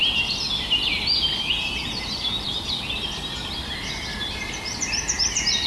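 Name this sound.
birds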